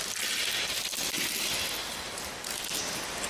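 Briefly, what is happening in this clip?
Close rustling and crackling of a hand stroking hair against a pillow.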